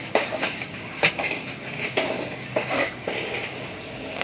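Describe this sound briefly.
Metal shovel digging into and turning a pile of composting sawdust substrate.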